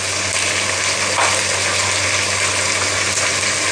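Sliced sausages and chopped vegetables frying in a stainless steel pan with a steady sizzle, and a light click about one and a half seconds in.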